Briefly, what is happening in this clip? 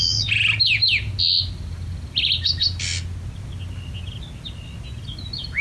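Springtime songbird chorus.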